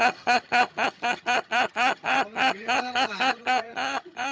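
A man imitating a duck with his voice: a fast, even run of quacks, about four a second, with the last few drawn out longer near the end.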